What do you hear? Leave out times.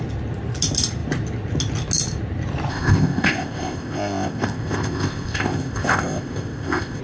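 Small pebbles and plastic toy construction trucks clicking and clattering now and then as they are handled, with scattered sharp clicks spread through the stretch.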